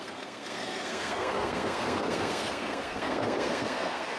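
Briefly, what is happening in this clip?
Small harbour waves washing and splashing against the rock ledge at the water's edge, with wind buffeting the microphone.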